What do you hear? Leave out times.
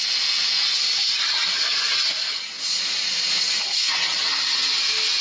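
Plasma torch of a CNC plasma cutter cutting through metal plate over a water table: a loud, steady hiss from the arc, with small dips in level.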